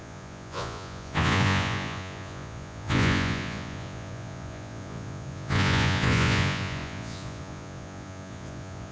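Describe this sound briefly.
Basketball bouncing on a hardwood gym floor, about a dozen sharp hits, some in quick pairs, each ringing on in the echo of the large hall.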